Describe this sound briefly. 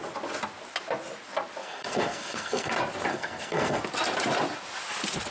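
Someone rummaging through small wooden cabinets in a cramped wood-panelled camper: irregular knocks and clatters of things being moved about.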